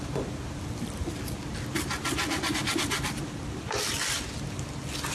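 Plastic cling wrap crinkling and rustling as it is handled: a quick run of small crackles about one and a half seconds in, then one louder rustle about three and a half seconds in.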